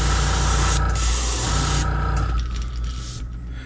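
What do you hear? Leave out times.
Airbrush hissing as it sprays paint in repeated spurts over the steady hum of its air compressor.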